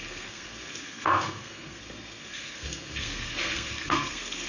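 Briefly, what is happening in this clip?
Diced potatoes frying in oil in a pan with onion and garlic, sizzling steadily as they are stirred. Two sharp knocks against the pan.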